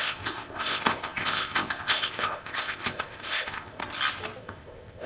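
Socket ratchet wrench clicking in repeated back strokes as a bolt on the snowblower's track frame is turned. The bursts come every half second or so and pause briefly before a last one near the end.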